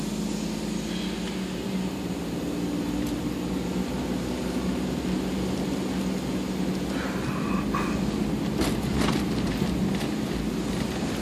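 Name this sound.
car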